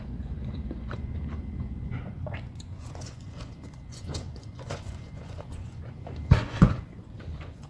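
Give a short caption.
A person biting and chewing pizza: faint, irregular mouth clicks and soft crunches of crust.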